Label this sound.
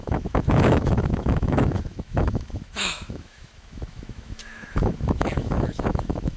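wind noise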